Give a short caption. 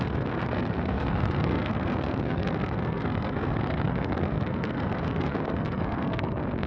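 Steady wind rushing over the microphone, with a tour boat's engine running underneath and no distinct events; the noise is heaviest in the low end.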